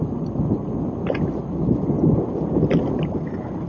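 Water sloshing against a small boat's hull, a steady uneven wash of sound. Two brief sharp clicks come at about one and three seconds in.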